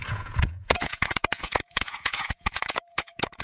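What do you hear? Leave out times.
Quad bike (ATV) engines revving and running, in several short clips cut one after another, so the sound changes abruptly a few times.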